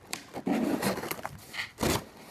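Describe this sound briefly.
A cardboard shipping box being handled and opened by hand: irregular scrapes, a few sharp knocks, and the tearing of packing tape and cardboard flaps, with crinkling of the packed contents as it opens.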